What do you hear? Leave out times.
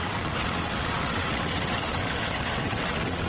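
Vintage Case tractor engine running steadily as the tractor pulls a trailed plough.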